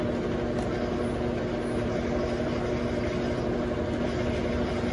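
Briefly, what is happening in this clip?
Electrolux LT12F top-loading washing machine agitating clothes in water during its Perfect Wash rinse: steady motor hum with water churning.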